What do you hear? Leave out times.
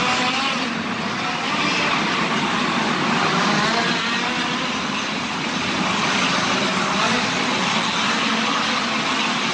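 A field of midget race cars' four-cylinder engines racing around an indoor dirt oval. The engine notes rise and fall as cars pass and take the corners, blending into a steady, echoing din in the arena hall.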